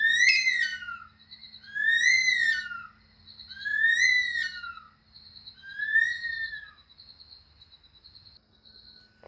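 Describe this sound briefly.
Bush stone curlew calling.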